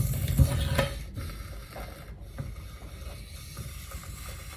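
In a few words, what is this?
turntable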